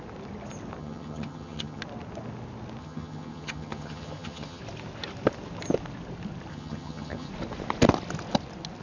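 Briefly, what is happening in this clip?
Scattered taps, scrapes and rustling close to the microphone as someone moves on the rocks beside it, over a steady low hum and small water sounds.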